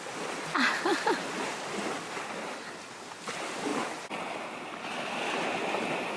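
Small waves washing onto a sandy beach, a steady surf hiss, with a few short louder sounds about half a second in.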